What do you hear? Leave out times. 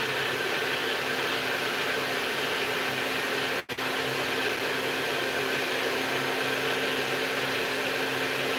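Personal-size cup blender running continuously, blending fruit, oats and seeds with almond milk into a smoothie.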